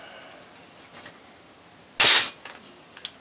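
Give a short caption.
AR-15 action being worked on an empty shell casing.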